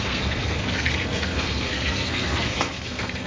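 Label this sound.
deep frying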